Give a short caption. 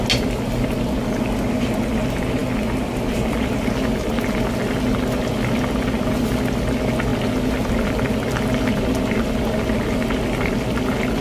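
Coconut milk with taro leaves simmering in a pan, bubbling steadily.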